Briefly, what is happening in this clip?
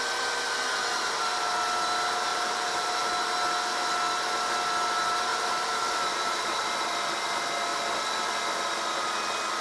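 Titan TTL758CHN 2000 W electric chainsaw starting up and cutting through a log: a steady high motor whine over the chain's noise.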